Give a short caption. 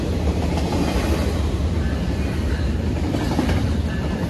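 Freight train passing close by.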